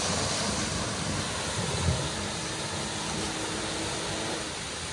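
Jeep Wrangler driving through a deep, water-filled mud rut: the engine runs under load while muddy water splashes and sprays around the wheels, with a single thump about two seconds in.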